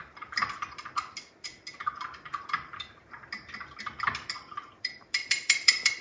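Chopsticks clinking and ticking against a glass measuring cup while stirring a cornstarch slurry, a rapid, uneven run of light taps that is loudest near the end.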